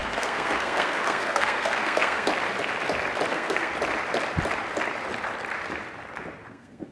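Audience applauding, a dense patter of many hands clapping that dies away near the end.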